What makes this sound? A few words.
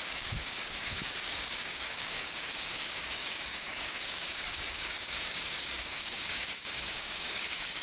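rain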